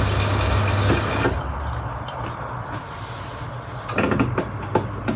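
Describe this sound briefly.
Miele W2573 front-loading washing machine filling: water jets into the drum through the door-top inlet as a steady rush with a low hum.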